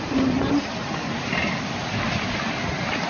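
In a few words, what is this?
wind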